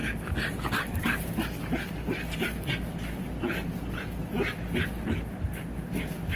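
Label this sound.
dog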